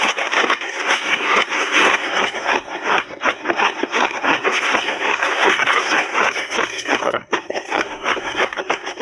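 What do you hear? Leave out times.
Close-miked crunching of dyed shaved ice being bitten off in big mouthfuls and chewed: dense, continuous crackling.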